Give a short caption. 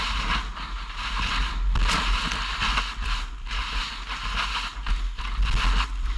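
Loud, uneven rushing of wind and snow over an action camera's microphone while moving fast through deep powder, with heavy low buffeting.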